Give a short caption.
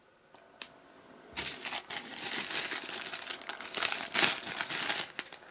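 Thin clear plastic packaging bag crinkling and rustling as it is handled and pulled open.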